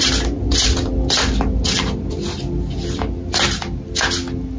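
A deck of tarot cards being shuffled by hand: a string of soft, papery swishes, with a pause in the middle.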